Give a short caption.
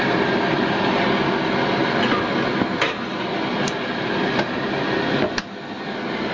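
Small belt grinder's motor running steadily while a steel blade is ground against the abrasive belt, a dense grinding hiss over a low steady hum.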